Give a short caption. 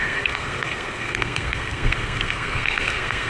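Whitewater rapids rushing around a kayak, heard from a camera on the boat, with frequent sharp splashes and drips of spray hitting the camera and paddle strokes in the water.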